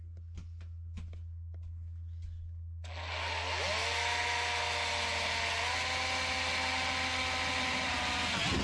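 Cordless drill with a long bit boring through a wood-panelled wall. The motor spins up about two and a half seconds in, steps up in pitch midway and stops near the end, over a steady low hum.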